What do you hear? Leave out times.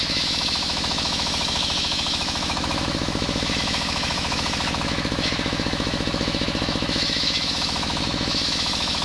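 Belt-driven table circular saw ripping a log of waru wood: the drive engine runs steadily with a rhythmic knock, and the blade's higher cutting sound swells and eases several times as the log is pushed through.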